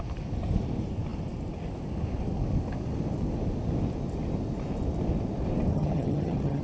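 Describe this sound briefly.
Wind buffeting the microphone of a camera moving along a road, with road noise underneath.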